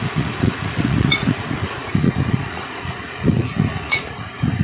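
A metal spoon clinks against a ceramic plate several times, with short sharp ringing strikes, as chopped garlic is scraped off into the mixing tub. An uneven low rumble runs underneath.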